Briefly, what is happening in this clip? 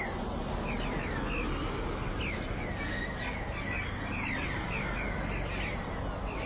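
Many caged birds chirping at once, a busy din of short high chirps that overlap without pause, over a steady background hum.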